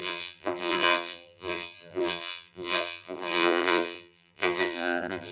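Steel spoon stirring and scraping whole coriander seeds, peppercorns and cumin as they roast dry in a non-stick pan: uneven scraping strokes, one or two a second.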